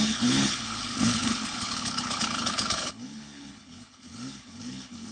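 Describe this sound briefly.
Off-road motorcycle engine running on a downhill dirt trail, its pitch rising and falling with the throttle, with some clatter.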